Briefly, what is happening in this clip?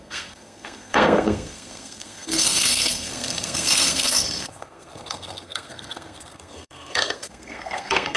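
Metal kitchen knife and spatula scraping against the bottom of a glass baking dish as a baked cheese-topped bake is cut and a slice is lifted out.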